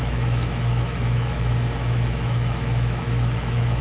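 A steady low hum of room noise, with a faint tick or two of small objects being handled.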